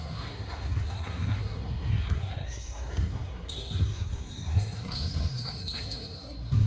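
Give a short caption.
Basketball bouncing on a hardwood gym floor during a game, under shouting from players and spectators that echoes in the gym.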